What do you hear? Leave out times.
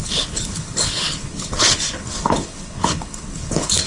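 Dog chewing and tugging at a plush toy, with a scatter of short sharp snaps and clicks from her mouth on the toy.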